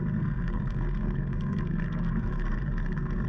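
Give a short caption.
A Can-Am Maverick Trail 800 side-by-side's Rotax V-twin engine running as the machine drives the trail, its pitch shifting up and down with the throttle.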